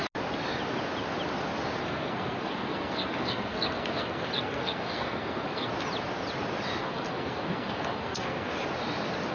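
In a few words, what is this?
rooster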